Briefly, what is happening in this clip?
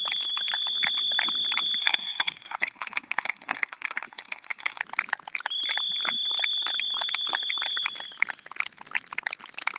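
A group of people applauding, dense clapping throughout.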